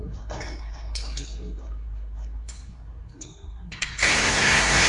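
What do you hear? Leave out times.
Metal clicks and clinks of tools being handled under the car.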